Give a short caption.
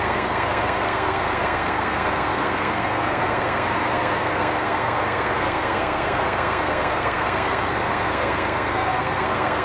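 KiHa 201 series diesel railcar idling at the platform, a steady diesel engine hum.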